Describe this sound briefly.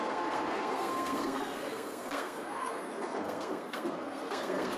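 Car assembly-line machinery running.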